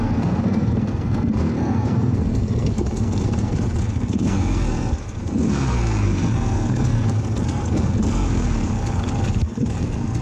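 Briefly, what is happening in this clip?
A motor vehicle's engine running and revving up and down repeatedly under a steady hiss.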